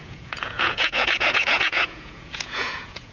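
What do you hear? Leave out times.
Round chainsaw file rasping with quick back-and-forth strokes as it cuts a bowstring notch into the tip of a PVC pipe bow. The filing comes in two runs.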